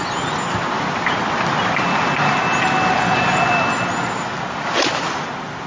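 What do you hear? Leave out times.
Golf iron striking the ball from the fairway.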